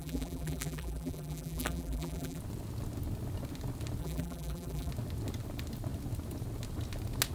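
Birch logs burning in a fireplace: a steady low rumble of flames with scattered sharp crackles, and two louder pops, one about one and a half seconds in and one near the end.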